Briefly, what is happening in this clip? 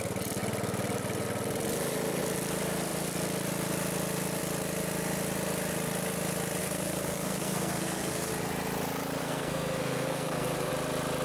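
An engine running steadily at low speed, its pitch drifting slightly now and then.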